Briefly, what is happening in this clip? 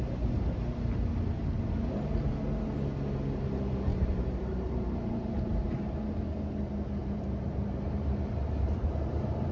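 Subaru Impreza 2.5RS's 2.5-litre flat-four engine pulling the car along a road over a steady low road rumble. The engine note rises and falls several times as the car speeds up and eases off.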